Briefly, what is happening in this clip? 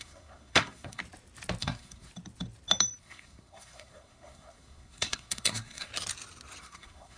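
Metal engine parts of a Riga 12 motorcycle clinking and knocking as the aluminium crankcase and cylinder are handled and taken apart by hand, in irregular clicks and clatter with a few louder knocks.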